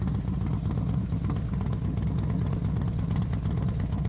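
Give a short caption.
Motorcycle engine running steadily.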